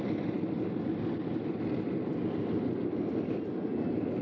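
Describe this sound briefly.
Alco RS-11 diesel-electric locomotives of a four-unit lash-up running as they pass close by, a steady engine drone.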